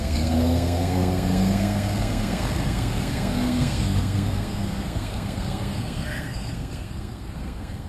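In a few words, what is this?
bus engine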